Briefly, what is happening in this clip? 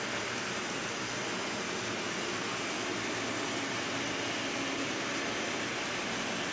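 Model train running along the layout track, a steady even whirring noise of wheels and motor with hiss.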